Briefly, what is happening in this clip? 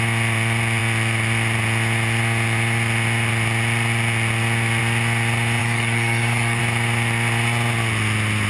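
DLE 30cc single-cylinder two-stroke gas engine of an RC DHC-2 Beaver model plane, heard from the onboard camera, running steadily.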